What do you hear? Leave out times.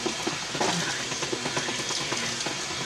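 Electric hand mixer running steadily in a bowl of cookie dough, its beaters clicking and knocking against the bowl now and then.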